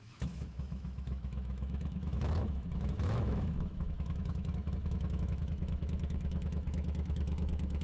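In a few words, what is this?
motorcycle engine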